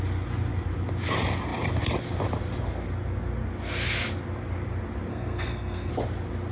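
Kittens playing with small toy balls on a hard floor: light scuffling and rubbing noises, with one sharp click about one and a half seconds in and a fainter tick about five and a half seconds in, over a low steady room hum.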